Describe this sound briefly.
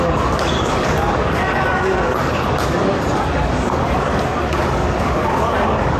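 Pickleball paddles hitting a hard plastic ball during a rally: a series of sharp, irregularly spaced pops over steady background chatter from the hall.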